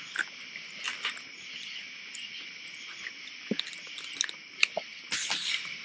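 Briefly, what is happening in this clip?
Steady chorus of night insects chirping.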